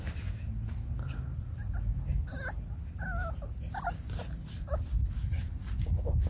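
Young puppies whimpering: a few short, wavering whines close together about two and a half to four seconds in, among scattered rustling and small knocks.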